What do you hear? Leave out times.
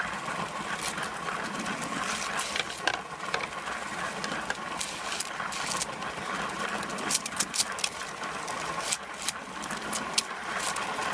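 Small electric motor of a LEGO toy train running steadily, with many clicks and rattles.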